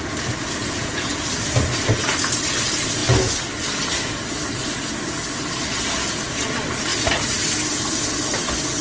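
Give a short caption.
Kitchen tap running into a black air fryer basket in a stainless steel sink as it is scrubbed with a sponge, a steady rush of water. A few knocks come through.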